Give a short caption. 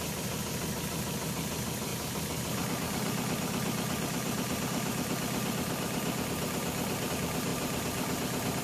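HighTex GLK700-5030 programmable pattern sewing machine running, its needle stitching heavy lifting-sling webbing in a fast, even rhythm as the clamp frame moves the work.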